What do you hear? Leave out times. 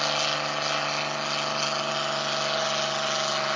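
John Deere farm stock pulling tractor's engine running hard under full load as it drags a weight-transfer sled.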